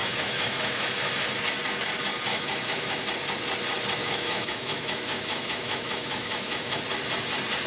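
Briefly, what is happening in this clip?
A bandsaw cutting lengthwise through a half-round log of Dutch elm.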